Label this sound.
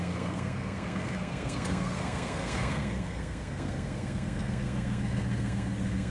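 car engine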